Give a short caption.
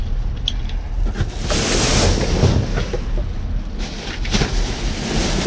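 Plastic trash bags rustling and crinkling as they are shifted about in a dumpster, with a few light knocks, over a steady low rumble of wind and handling noise on the microphone.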